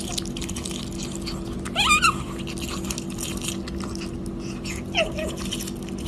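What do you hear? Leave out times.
A pet otter chewing corn kernels, with many small clicks throughout.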